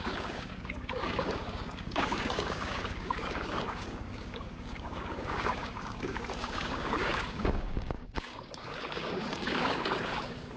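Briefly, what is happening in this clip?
Kayak paddles splashing and dripping in rhythm as a tandem sit-on-top kayak is paddled across open bay water.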